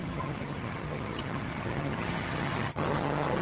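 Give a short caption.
Street traffic noise.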